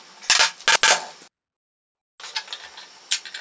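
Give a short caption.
Metal parts of a stove door clinking and clattering on a table as they are handled and fitted together by hand: frame, hinges, latch, nuts and bolts knocking against each other. The clinks come in clusters, with a few short breaks.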